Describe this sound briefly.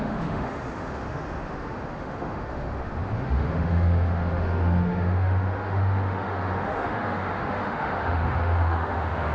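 Street traffic noise.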